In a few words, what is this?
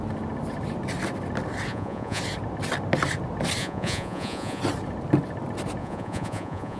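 filler mixing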